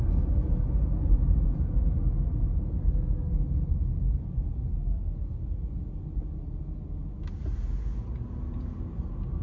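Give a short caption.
Engine and tyre road rumble heard from inside a moving car's cabin.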